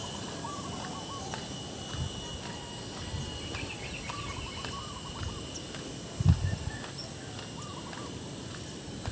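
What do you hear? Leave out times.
Rural outdoor ambience.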